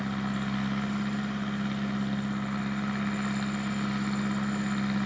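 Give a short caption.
Massey Ferguson tractor's diesel engine running at a steady speed while pulling a working round baler through a hayfield, a constant low hum that grows slowly louder as the tractor comes closer.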